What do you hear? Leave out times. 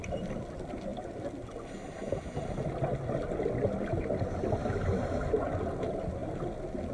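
Muffled underwater ambience.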